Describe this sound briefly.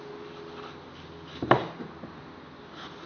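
Chef's knife slicing red bell peppers on a plastic cutting board: irregular sharp knocks as the blade strikes the board.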